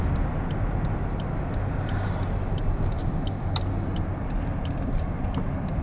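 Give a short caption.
Steady engine and tyre noise from inside a moving car, low and even.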